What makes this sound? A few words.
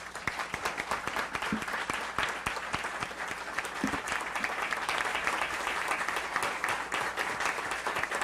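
applause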